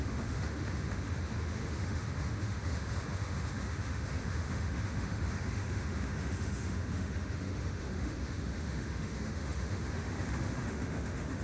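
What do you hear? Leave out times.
Freight cars of a long mixed freight train rolling past close by.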